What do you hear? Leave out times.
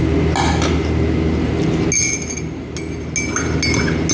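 Metal spoon clinking against a ceramic plate while eating.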